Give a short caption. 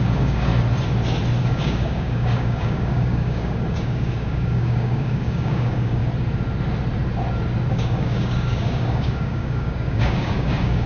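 A steady low engine drone.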